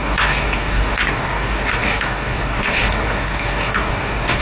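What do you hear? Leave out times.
A blade cutting through chili.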